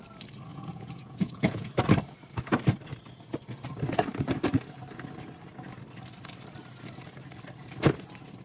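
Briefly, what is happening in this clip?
Kitchen scissors snipping and a crab's shell knocking against a stainless-steel sink as the live crab is trimmed and scrubbed.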